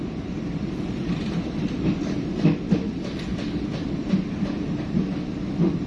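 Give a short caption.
Running noise of the Kualanamu airport express train heard from inside a carriage while it travels at speed: a steady low rumble with irregular clacks and knocks from the wheels on the track.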